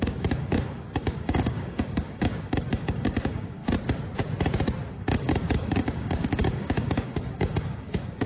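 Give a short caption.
Vedikettu fireworks.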